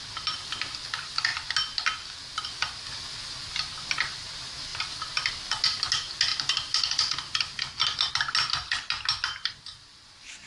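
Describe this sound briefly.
Metal spoon clinking and scraping against a white ceramic bowl, stirring cornflour and water into a thin batter. The clicks come fast and thick for most of it.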